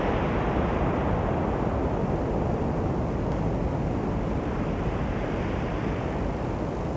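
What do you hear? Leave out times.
Dark film ambience: a rushing noise swells and fades in about three slow waves.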